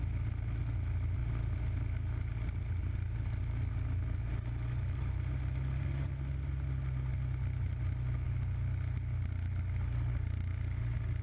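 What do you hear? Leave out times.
MTD snowblower's 5 hp engine running steadily under load while the machine throws snow.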